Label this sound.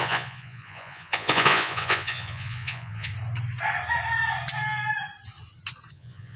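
bird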